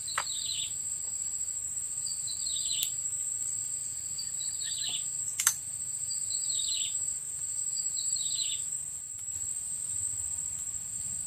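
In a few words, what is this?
bird calls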